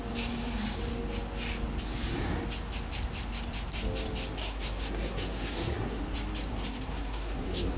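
Black marker pen tip drawing on paper: faint, short scratchy strokes, repeated irregularly.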